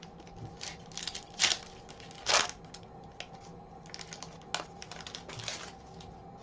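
Foil wrapper of an Upper Deck hockey card pack torn open by gloved hands, crinkling and crackling quietly, with two louder rips early on.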